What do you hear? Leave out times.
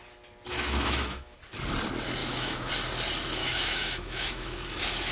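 Scroll saw with a reverse-tooth blade cutting a fretwork pattern in thin wood: a steady, fast rasping over the saw motor's hum.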